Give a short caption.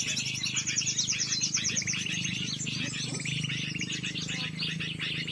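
Small songbirds chirping and twittering steadily in the treetops.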